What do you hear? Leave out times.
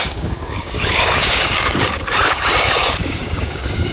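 Wind rumbling on the microphone, with two spells of a WLtoys 12427/12428 RC buggy's electric motor and tyres running over brick paving.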